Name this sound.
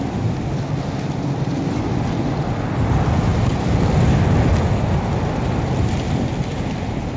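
wind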